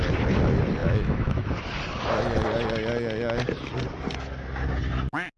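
Wind noise and a steady low rumble on a motorcycle rider's helmet-camera microphone as he crashes and tumbles onto the pavement. A voice is heard briefly about two seconds in. The sound cuts out for a moment near the end.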